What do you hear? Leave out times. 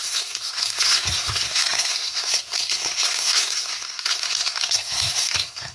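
Crumpled newspaper packing being unwrapped by hand: a dense, crackling crinkle of paper.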